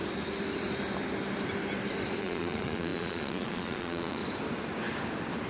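Steady outdoor background noise: an even low rumble with a faint hum, and a brief faint high chirp about two and a half seconds in.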